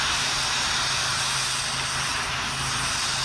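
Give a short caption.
Multiplaz 3500 water-fed plasma torch hissing steadily as it heats a cast-iron casting and melts brass rod for braze welding, with a low steady hum underneath.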